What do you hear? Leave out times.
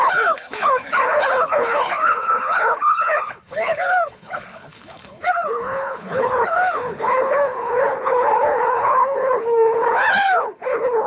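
A pack of hunting dogs barking and yelping rapidly as they fight a collared peccary cornered in a burrow.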